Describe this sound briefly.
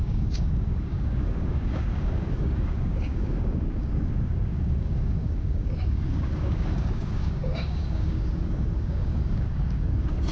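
Steady low wind rumble buffeting the microphone, with a few faint clicks scattered through it.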